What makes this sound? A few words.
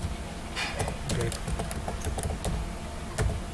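computer keyboard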